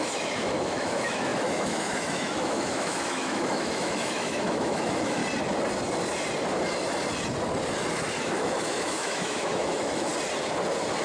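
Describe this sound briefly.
BNSF freight train of empty intermodal cars passing at speed: a steady, loud rumble and rattle of steel wheels on rail.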